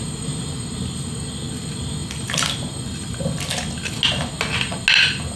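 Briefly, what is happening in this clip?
Sliced onions scraped off a plate with a wooden spoon and dropped into a pot of water.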